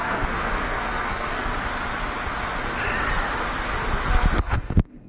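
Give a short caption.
Steady rushing noise.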